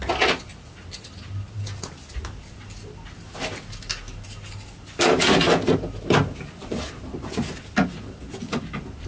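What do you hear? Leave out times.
Sony high-current lithium-ion cells being handled and pushed into plastic cell holders: scattered clicks and taps as the cells knock together, set down on the wooden bench and snap into the holders.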